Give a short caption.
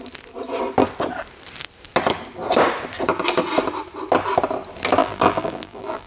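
Aluminum 15mm rods and clamps being handled and fitted together on a tabletop: irregular knocks, clicks and scrapes as rods slide into the clamps and are set down.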